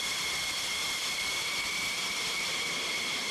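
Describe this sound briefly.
F-15E Strike Eagle jet engines running at ground idle: a loud, steady high-pitched whine over a rushing noise.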